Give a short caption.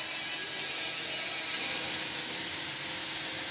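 Steady running noise from a laser cutting machine.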